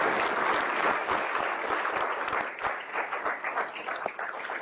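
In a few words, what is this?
applause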